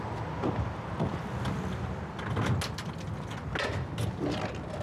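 Steady street traffic rumble with footsteps on pavement. About three and a half seconds in, the sharp clack of a heavy metal door's handle and latch as the door is pulled open, with a few more knocks as it swings.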